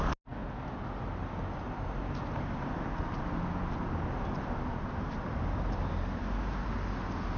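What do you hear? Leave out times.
Steady road and engine noise of a moving vehicle.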